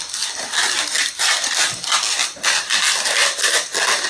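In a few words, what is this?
balloon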